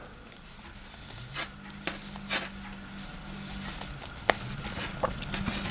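Circular knitting needles clicking faintly as plain stitches are knit: a handful of light, separate ticks over a nearly silent room.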